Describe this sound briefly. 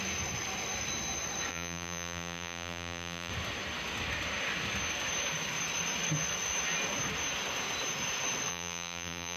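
Bachmann OO-gauge Midland Blue Pullman model train running on the layout track, wheels rumbling, with a steady high-pitched whine from the rear power car's motor: the sign of a dry motor bearing.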